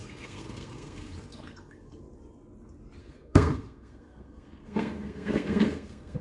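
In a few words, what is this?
pouring water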